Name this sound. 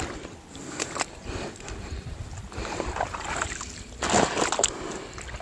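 water splash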